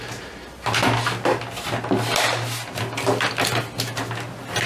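Irregular sharp clicks and knocks of an Amiga 1200's plastic case being handled and pressed together, the loudest about two and a half seconds in.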